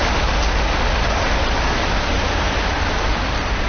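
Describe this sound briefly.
Rain and traffic on a wet city street: a steady hiss of tyres on the wet road.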